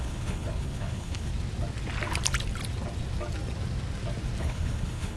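Rain falling on a puddle and wet ground: a steady patter over a low rumble, with a short burst of sharper, louder drop hits about two seconds in.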